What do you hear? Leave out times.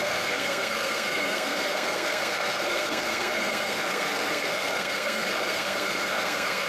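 Steady sizzle of chicken frying in a pan.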